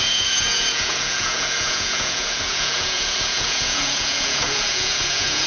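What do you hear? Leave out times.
Pro-Saw SS16 stainless steel meat band saw running and cutting a beef short loin, bone included, into porterhouse steaks.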